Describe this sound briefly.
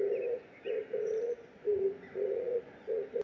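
Dove cooing.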